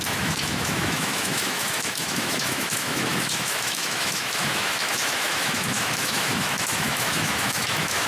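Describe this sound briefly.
Steady rain falling, an even hiss with frequent sharp ticks of single drops landing close by.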